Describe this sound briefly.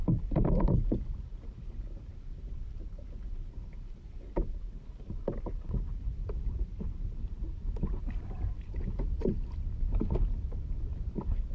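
Water sloshing and splashing around someone standing in shallow water at the side of a plastic kayak, with scattered knocks and clicks of handling against the hull.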